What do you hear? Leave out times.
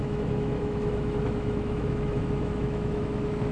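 Claas combine harvester's diesel engine running steadily at low revs, with a steady whine over the engine note, as the machine creeps up onto a low-loader trailer.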